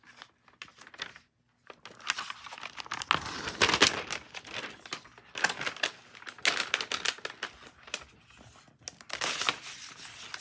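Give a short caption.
Packaging of a MacBook Pro being handled.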